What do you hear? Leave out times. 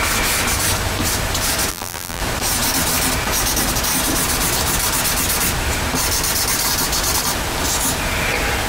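Pencil shading on paper: quick back-and-forth strokes scratching in short spells with brief pauses between. The pencil is dull, long unsharpened.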